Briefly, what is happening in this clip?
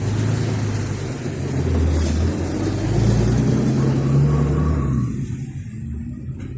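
Street traffic: car engines running and cars driving past.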